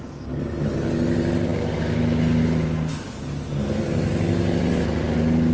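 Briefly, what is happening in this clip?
Peterbilt 379's Caterpillar 3406E diesel pulling away and working up through the gears of its 18-speed transmission, heard inside the cab. Engine pitch and a high turbo whistle climb with each gear.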